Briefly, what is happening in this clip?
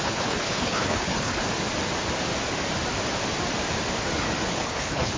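Large cascading waterfall: water rushing and crashing into the pool below in a loud, steady roar.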